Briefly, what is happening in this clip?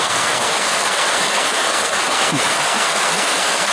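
Shallow river running over a gravel riffle: a steady rush of water.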